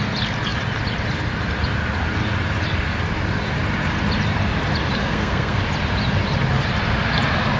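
Steady low outdoor rumble with faint, scattered short ticks over it.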